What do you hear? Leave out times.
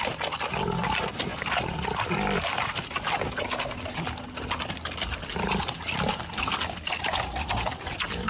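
Pigs chewing carrots with many sharp wet crunches, and a few low grunts in between.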